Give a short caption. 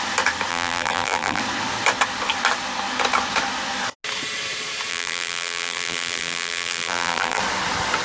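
Skincare bottles and jars being set down and moved around in a drawer.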